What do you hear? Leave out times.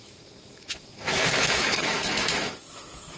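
Workbench handling noise: a few light clicks and taps.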